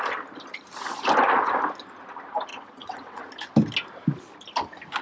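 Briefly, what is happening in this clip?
Fillet knife cutting and prising the cheek meat out of a big snapper's head: wet squelching, scraping and small clicks.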